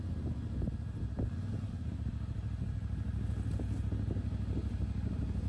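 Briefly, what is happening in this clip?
CFMOTO 450MT's parallel-twin engine running steadily at low revs.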